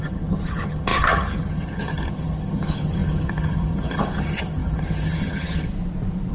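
Pages of a paperback book turned and pressed flat by hand: soft paper rustling, with a sharp page flick about a second in and a longer paper slide near the end.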